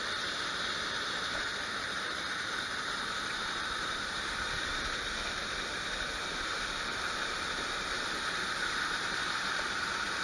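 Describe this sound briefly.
Close-up waterfall.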